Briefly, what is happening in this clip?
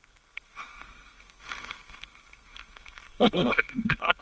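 Light rain ticking on the camera and the river in scattered drops.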